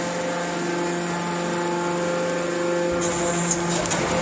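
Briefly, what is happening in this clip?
Hydraulic power unit of an automatic scrap-metal baler running, a steady hum.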